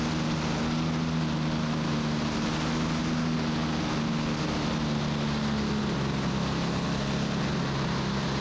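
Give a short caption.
RC airplane's motor and propeller running steadily in flight, heard close up from the plane itself over a rush of wind.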